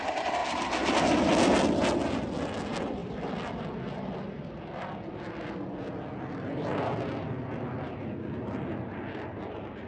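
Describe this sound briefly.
Saab JAS 39 Gripen fighter's single jet engine at display power, a loud crackling rasp that swells and fades as the jet sweeps past.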